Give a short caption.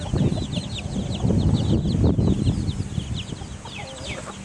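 A brood of young chicks, mostly Transylvanian Naked Necks, peeping constantly in many short, high chirps as they forage with their mother hen.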